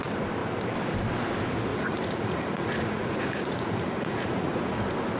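Crickets chirping steadily in a night-time outdoor ambience, over a low even hiss. A sharp click sounds just after the start, with a few fainter clicks later.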